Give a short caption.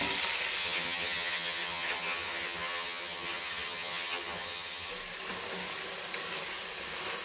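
Marinated mutton sizzling steadily in hot oil and fried onions in a pot as it is stirred in with a spoon, with a few light knocks of the spoon against the pot.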